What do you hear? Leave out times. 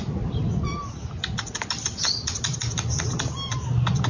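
Outdoor garden ambience: small birds chirp now and then over a steady high whine and a low rumble, with many quick faint clicks scattered throughout.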